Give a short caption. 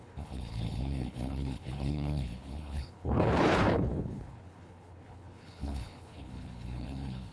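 A woman snoring very loudly in deep sleep, with long, rattling, growling snores.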